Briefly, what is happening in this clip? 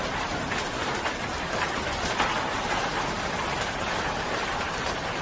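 Steady rain: a dense, even hiss with many individual drops striking throughout.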